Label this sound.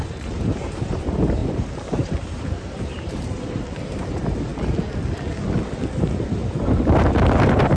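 rain and wind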